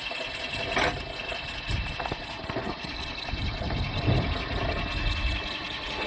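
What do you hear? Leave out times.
Homemade electric-motor-driven mechanical log splitter running steadily through its belt pulley and gearbox, with several sharp cracks as the wedge splits logs.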